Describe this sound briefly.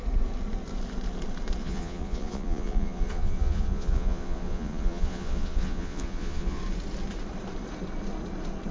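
Electric unicycle riding along a cracked asphalt road: a steady hum from the tyre and motor over a heavy, uneven low rumble of road and wind noise.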